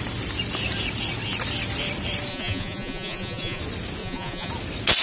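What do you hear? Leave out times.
Steady high-pitched insect trill, like crickets, over quiet pond-side background.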